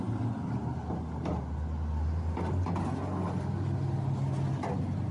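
A vehicle engine idling steadily, with a few sharp knocks and clanks of heavy steel truck axle parts being handled and set down.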